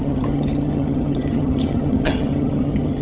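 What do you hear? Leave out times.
Close-miked eating by hand: fingers squishing and mixing rice and curry on a plate, with chewing and scattered sharp clicks. A steady low hum runs underneath.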